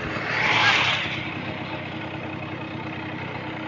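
Motorcycle engine running steadily while riding, with a brief rushing noise that swells and fades about a second in.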